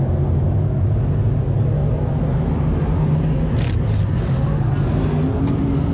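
A steady drone of race car engines running, with three short whirs of a cordless drill about three and a half seconds in as a screw is driven into the radiator mount, followed by a couple of faint clicks.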